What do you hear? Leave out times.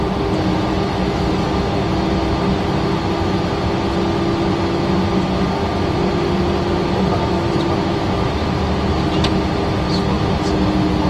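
Steady cockpit noise of a Cessna Citation Latitude business jet in flight: airflow rush and an even engine and systems hum.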